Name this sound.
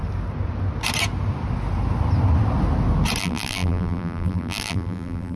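camera shutter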